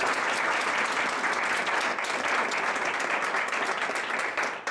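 Small audience applauding, steady and dense, dying away near the end.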